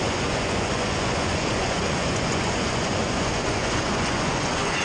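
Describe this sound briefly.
Steady rush of flowing creek water.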